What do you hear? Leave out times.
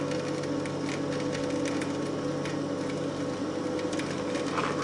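Compact electric screw oil press running steadily while pressing hemp seeds: a continuous motor and screw hum with faint scattered crackles.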